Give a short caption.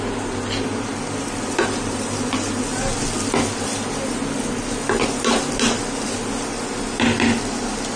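A cooking utensil stirring and tossing boiled chowmein noodles and vegetables in a non-stick kadai, clacking against the pan irregularly.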